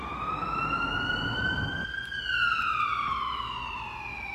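Emergency vehicle siren in a slow wail: its pitch rises for about two seconds, then falls, and it starts rising again at the end. A low rumble runs under it and stops about two seconds in.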